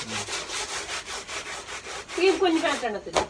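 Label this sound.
scrubbing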